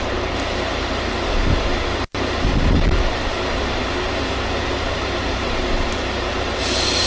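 Steady whooshing hum of a ventilation fan, with a brief dropout about two and a half seconds in. Near the end comes a short breathy hiss as the man breathes out smoke.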